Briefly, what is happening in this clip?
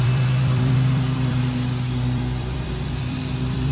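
Scag Tiger Cat II zero-turn mower running steadily at mowing speed with its blades cutting grass.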